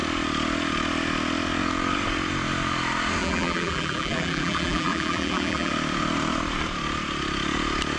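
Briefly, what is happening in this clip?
KTM 250 XC-F dirt bike's single-cylinder four-stroke engine running under load on trail, revs rising and falling with throttle and gear changes.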